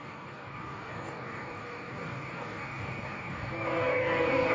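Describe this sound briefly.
CSX freight train's diesel locomotives approaching, their rumble slowly growing louder.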